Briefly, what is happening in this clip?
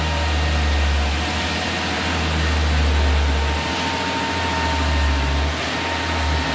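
Electric floor sanders running continuously on an old hardwood floor: a belt-driven drum floor sander, later a handheld edge sander worked along a step edge. A strong low motor hum wavers in level as the machine is worked, with a faint steady high whine over it.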